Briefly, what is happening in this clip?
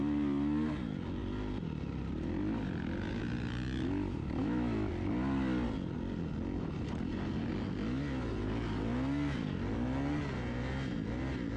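Off-road vehicle engine revving up and dropping back again and again, loud throughout.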